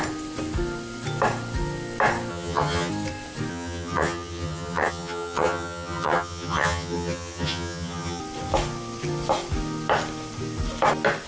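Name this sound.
frying food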